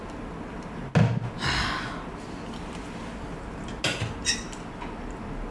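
A glass mug set down on a table with one sharp knock about a second in. A few light clinks of cutlery follow about three seconds later.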